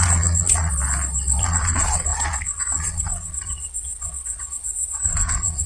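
Insects trilling steadily in marsh grass, a high, finely pulsing drone, over a low rumble.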